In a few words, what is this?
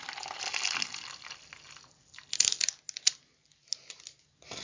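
water pouring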